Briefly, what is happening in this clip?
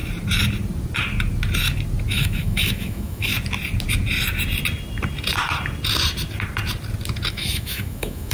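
Plastic spatula scraping and crumbling pressed eyeshadow out of a compact palette: many short, dry scratching strokes.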